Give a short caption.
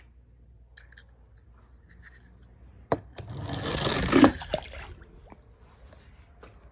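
A few faint handling clicks.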